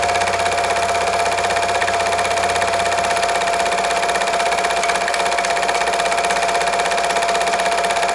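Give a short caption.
Steady mechanical running noise from the old film transfer.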